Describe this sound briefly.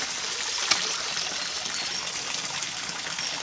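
A shallow rocky creek trickling steadily.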